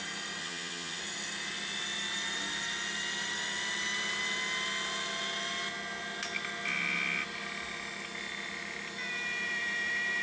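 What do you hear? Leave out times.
Seagate PA4E1H 5.25-inch full-height SCSI hard drive powering up, quite loud: the spindle motor's whine climbs slowly in pitch as the platters spin up.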